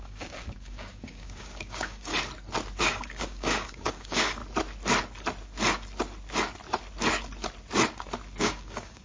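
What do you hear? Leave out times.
Stained wet sponges squeezed and kneaded by rubber-gloved hands in soapy water while being rinsed.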